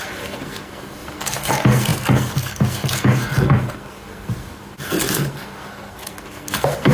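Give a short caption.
Knife cutting a crusty baked tray börek on a wooden cutting board: scattered crunches and sharp taps of the blade reaching the board.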